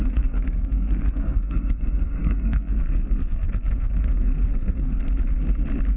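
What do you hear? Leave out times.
Wind rushing and buffeting over an action camera's microphone on a mountain bike riding downhill, with the knobby tyre running over dirt and constant small rattles and clicks as the bike hits bumps.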